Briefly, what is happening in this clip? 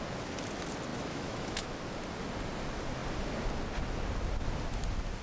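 Strong snowstorm wind blowing over the microphone.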